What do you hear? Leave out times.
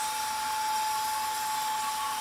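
Metal lathe running steadily with a constant whine, a boring bar turning out the inside of a metal housing.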